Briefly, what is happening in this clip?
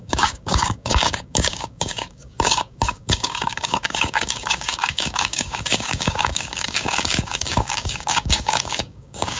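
Plastic spoon stirring and pulling sticky toothpaste-and-salt slime in a plastic bowl.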